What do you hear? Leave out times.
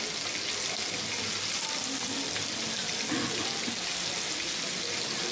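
Rava-and-jowar-flour-coated Bombay duck (bombil) pieces shallow-frying in hot oil on a heavy iron tawa: a steady sizzle with small pops and crackles scattered through it.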